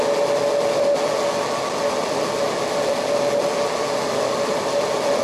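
Metal lathe running steadily while a two-wheel knurling tool rolls a diamond knurl into a spinning brass knob: an even mechanical hum holding one pitch over a steady hiss.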